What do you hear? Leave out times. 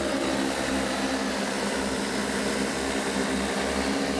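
Large crop-spraying multirotor drone with 30-inch propellers hovering, its rotors giving a steady, loud, layered drone with slight wavers in pitch as the craft holds its position.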